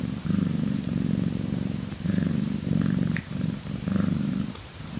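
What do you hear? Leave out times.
Cat purring softly in a steady low rhythm.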